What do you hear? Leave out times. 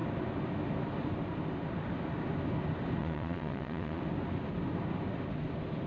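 Steady road noise inside a car cruising on a freeway: tyres on the road surface and the engine, heard from the cabin.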